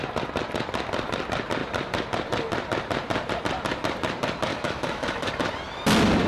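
A bridge-mounted fireworks display firing a fast, continuous stream of sharp reports, several a second. A little after five and a half seconds in comes a single much louder bang that dies away with a rumble.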